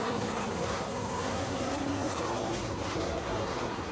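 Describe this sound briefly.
Turbofan engines of Boeing 737 airliners on approach passing low overhead: a steady jet-engine noise with the swirling, sweeping phasing of a flyover.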